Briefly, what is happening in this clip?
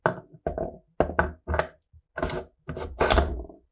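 Steel parts of a PTRD anti-tank rifle's bolt and receiver being handled and fitted together by hand.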